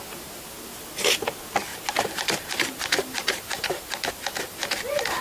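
Irwin Quick-Grip bar clamp being tightened by squeezing its trigger: a faint run of ratcheting clicks, about four a second, starting a little over half a second in.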